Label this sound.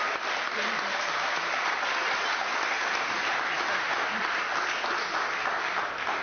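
applause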